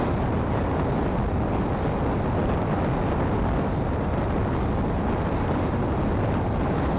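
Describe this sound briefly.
Wind blasting the microphone of a bass boat running fast across open water: a loud, steady rush of noise with no breaks.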